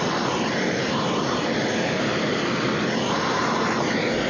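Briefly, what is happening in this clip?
MAPP gas torch burning on a Bernzomatic MAP-Pro cylinder.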